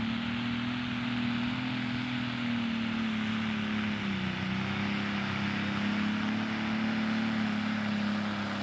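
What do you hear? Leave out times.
Turbocharged diesel engine of a super stock pulling tractor running flat out under heavy load as it drags the weight-transfer sled.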